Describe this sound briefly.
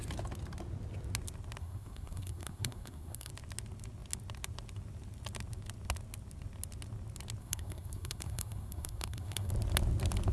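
Dry sticks rustling and snapping as they are handled and pushed into the firebox of an adobe rocket stove, over the crackle and pops of the wood fire burning inside.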